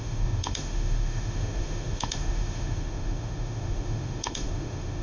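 Computer mouse clicking: three quick click pairs, about a second and a half apart, as files and drop-down menus are selected.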